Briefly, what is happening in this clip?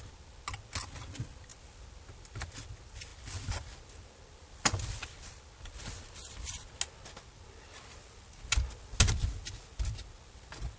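Irregular clicks, taps and light clatter of an Acer Aspire V3-771G laptop's plastic case, cables and small parts being handled during disassembly, a few knocks much louder than the rest.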